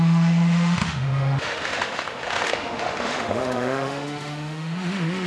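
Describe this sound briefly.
Subaru Impreza rally car's turbocharged flat-four engine driven hard, holding a steady high note that steps up and down with gear changes.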